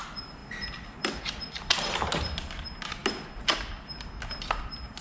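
Handling noises from a chainsaw that is not running: irregular plastic-and-metal clicks and knocks as it is turned over and worked on by hand, with a short rustle about one and a half seconds in.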